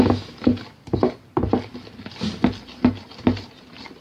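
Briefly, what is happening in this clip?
A fork beating and scraping through a thick semolina bread batter in a plastic container, a quick, uneven run of taps and clicks against the sides.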